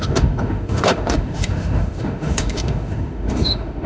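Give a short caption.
Canon EOS-1 film SLR being worked through its functions: small clicks of its buttons and controls, a few short whirs and two short high beeps.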